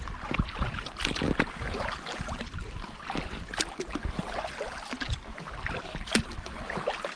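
Kayak paddle strokes in calm water: the blade dipping and pulling, with irregular drips and small splashes, a few sharper drip ticks standing out.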